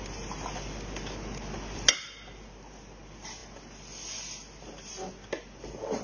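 Shawarma flatbread being rolled and handled on a metal tray: soft rustles and light knocks of food and gloved hands against the tray. About two seconds in there is a single sharp click, and a steady background hum stops with it.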